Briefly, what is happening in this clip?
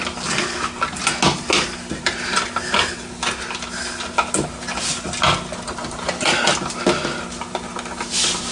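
Irregular clicks, knocks and rustling as stiff electrical wires are folded into a wall box and a plastic dimmer switch is pushed in against it.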